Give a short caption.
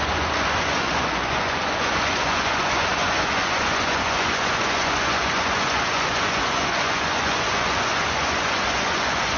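Heavy rain pouring steadily onto the ground and foliage.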